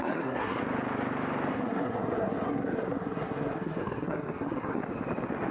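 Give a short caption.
Off-road motorcycle engine running and revving up and down again and again as the bike rides a rough gravel track, with scattered knocks and rattles throughout.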